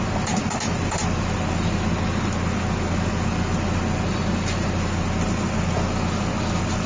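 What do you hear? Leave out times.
Wick kerosene stove burning steadily with a low, even hum, broken by scattered light ticks and clicks.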